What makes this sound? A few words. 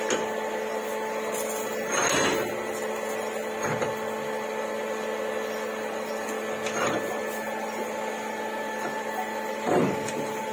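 hum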